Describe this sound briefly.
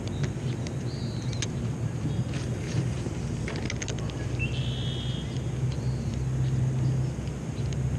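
Kayak paddling: the paddle dipping and water splashing against the plastic sit-on-top kayak, with scattered sharp knocks and clicks of the paddle and fishing gear against the hull and reel.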